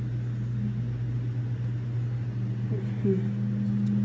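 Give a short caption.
A steady low hum.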